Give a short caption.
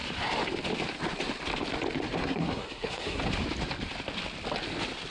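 Mountain bike riding downhill over wet leaf litter and roots: tyres rustling through the leaves, with frequent irregular knocks and rattles of the bike over bumps.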